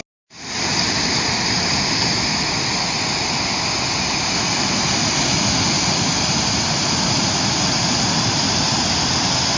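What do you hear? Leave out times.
Steady wash of ocean surf breaking on a sandy beach.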